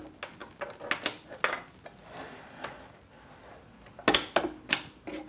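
Light metal clicks and taps of a bolt and washer being fitted by hand into a motorcycle frame's shock mount, with a sharper cluster of about three clicks about four seconds in.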